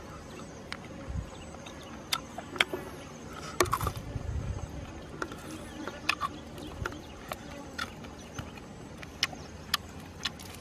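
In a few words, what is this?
food handling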